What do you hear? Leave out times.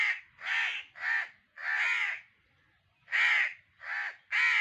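Crows cawing over and over in quick runs of harsh calls.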